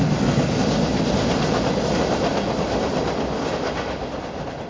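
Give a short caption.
Freight train of open wagons and tank wagons rolling past close by, wheels clattering over the rail joints.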